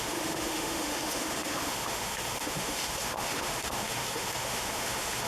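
Virginia opossum chewing and smacking on taco scraps, a quiet run of small irregular wet clicks with one louder click a little past halfway.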